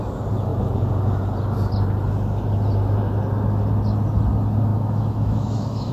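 Outdoor background noise: a steady low hum with a few faint, short, high bird chirps.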